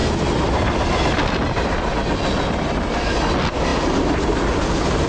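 Freight train cars rolling past: a steady, continuous noise of steel wheels on rail.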